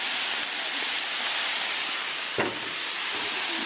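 Rice, shrimp and vegetables sizzling on a hot Blackstone flat-top griddle, with soy sauce just poured over the rice: a steady hiss, with one knock about two and a half seconds in.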